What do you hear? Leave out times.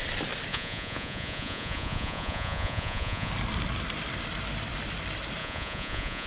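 Meat sizzling as it hits a hot oiled wok.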